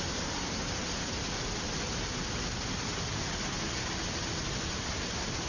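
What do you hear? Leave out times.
Steady rushing of the Alcantara River's small cascades spilling over rocks into the pools of its gorge.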